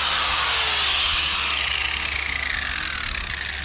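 Corded angle grinder on a mower-deck spindle's star shaft, switched off: its whine falls steadily in pitch as the disc spins down over about three seconds.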